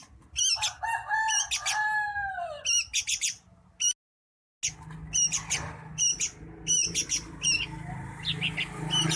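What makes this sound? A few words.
bulbul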